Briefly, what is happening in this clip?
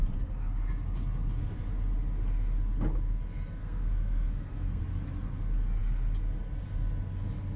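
1979 Dodge Lil Red Express's 360 police V8 running smoothly as the truck moves slowly, heard from inside the cab as a steady low rumble, not loud.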